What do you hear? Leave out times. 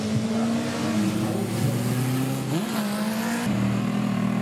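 Racing motorcycles passing at full throttle one after another, their engine notes rising as they accelerate and dropping away as they go by. The sound changes abruptly several times between passes.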